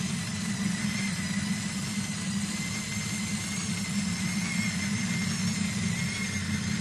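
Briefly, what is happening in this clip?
Lego Technic parts clicking as they are handled.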